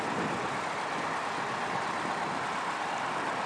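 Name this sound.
bus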